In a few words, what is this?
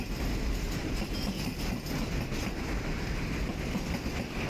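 freight train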